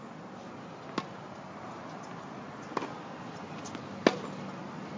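Tennis ball being hit with rackets and bouncing on a hard court during a rally: three sharp pops, about a second in, about three seconds in, and the loudest just past four seconds.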